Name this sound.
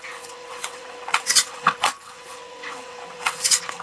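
air rifle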